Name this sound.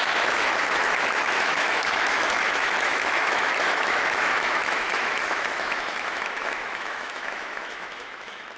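applause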